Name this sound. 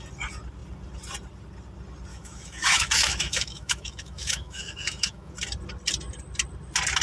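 clicks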